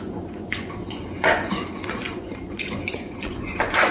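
Boiled clam shells clicking and clacking against one another and against a glass bowl as a hand picks through them, a few separate clicks with a louder clack near the end.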